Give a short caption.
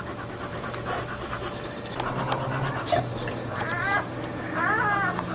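Boxer mother panting after giving birth, with wet licking sounds as she cleans her newborn puppies.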